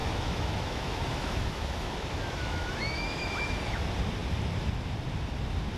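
Ocean surf washing in steadily over a flat sandy beach, with wind rumbling on the microphone. A faint, high, drawn-out call rises and holds for about a second, midway through.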